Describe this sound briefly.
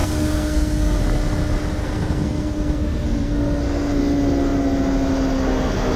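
2007 Honda CBR600RR's inline-four engine heard onboard, its steady note slowly falling in pitch as the bike slows for a corner, over a loud low rush of wind noise.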